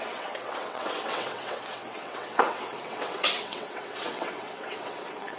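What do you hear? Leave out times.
A steady high-pitched tone over quiet room tone, with a few faint short sounds while a person chews a bite of fried catfish.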